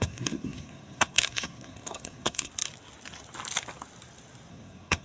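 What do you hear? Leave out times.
A long knife blade prying and scraping into the crumbly rotten wood of a hollow mango trunk, making irregular crunching and crackling bursts.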